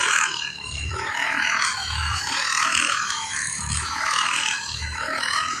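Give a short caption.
Handheld percussion massage gun running with its head pressed against a person's back through clothing. It buzzes, and its sound rises and falls unevenly as it is pressed and moved.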